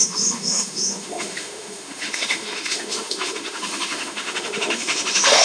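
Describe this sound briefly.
Dogs panting.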